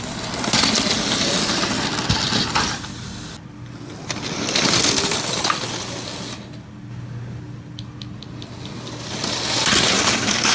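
Motorized Lego train running on plastic track and crashing into Lego vehicles three times, each crash a spell of plastic pieces clattering with sharp clicks.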